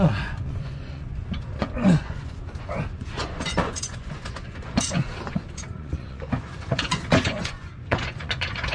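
Irregular metal knocks, clunks and scrapes as a Toyota Hiace's manual gearbox, resting on a jack, is pushed and worked in to mate its input shaft with the newly fitted clutch.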